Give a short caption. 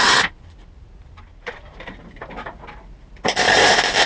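MIG welder tack-welding a steel scuttle panel.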